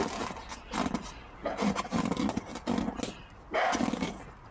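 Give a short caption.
A German Shepherd nosing and mouthing an inflated rubber balloon: irregular taps and rubbing of the balloon against its muzzle, with a few louder bursts along the way.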